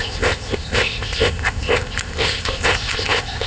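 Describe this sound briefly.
Close-up chewing and crunching of raw vegetables and pods, many small irregular wet clicks and crackles, over a steady low hum.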